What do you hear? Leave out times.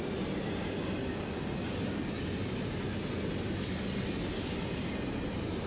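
Double-stack container well cars of a freight train rolling past at speed: a loud, steady rumble and clatter of steel wheels on the rails, with a faint high squeal now and then.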